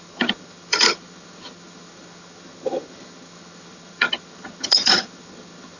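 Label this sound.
screwdriver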